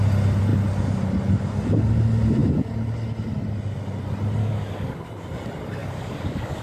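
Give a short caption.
Diesel single-decker buses running and pulling away.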